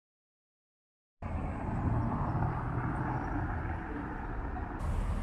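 Complete silence for about the first second and a half, then a steady hum of city traffic.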